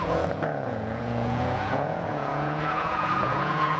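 Cars drifting on asphalt: engines revving up and down as the drivers work the throttle, with a steady tire squeal setting in near the end.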